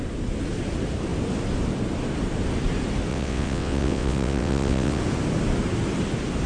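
Ocean surf: a continuous deep wash of waves with no distinct strikes, swelling slightly after about a second.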